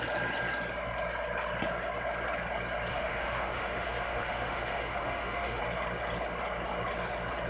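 Pacific Hydrostar 1 HP above-ground jet well pump running steadily, its electric motor giving a low hum with a steady whir above it. Two sharp knocks come about a quarter second and one and a half seconds in.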